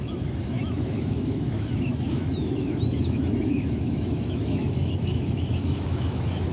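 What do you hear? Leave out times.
Open-air ambience.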